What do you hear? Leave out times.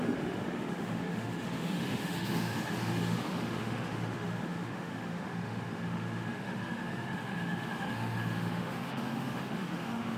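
CrossCountry Voyager diesel multiple unit running alongside the platform.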